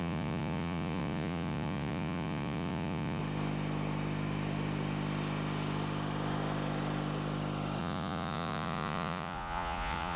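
Vehicle engine idling steadily with an even hum. About nine seconds in it changes to a deeper engine rumble with more hiss.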